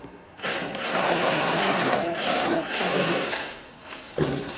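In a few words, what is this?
electric screwdriver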